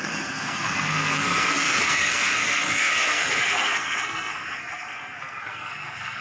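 A diesel coach bus passing close by: engine and tyre noise swell to a peak about one and a half to two and a half seconds in, then fade as it pulls away.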